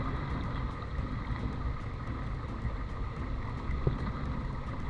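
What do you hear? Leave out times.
Small stream running over rocks close by, a steady rush of water.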